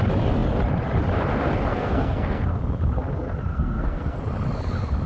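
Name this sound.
motorcycle wind noise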